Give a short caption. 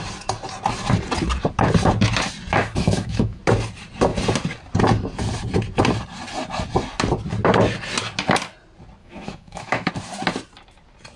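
Paper and card being handled while small boxes are folded and stuck with double-sided tape: irregular rustles, scrapes, creases and light taps as the pieces are pressed together. A low steady hum sits under the first part.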